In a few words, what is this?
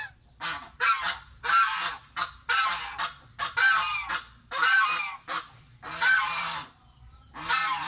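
goose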